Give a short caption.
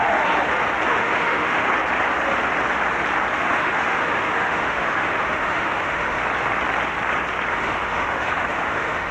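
Theatre audience applauding steadily.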